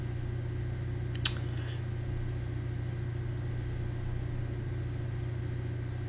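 Steady low hum of room tone with a single sharp click about one and a half seconds in.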